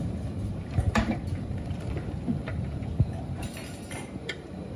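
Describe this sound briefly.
Long metal ladles clinking and scraping against a big metal cooking pot of trotter curry. A few sharp clinks stand out.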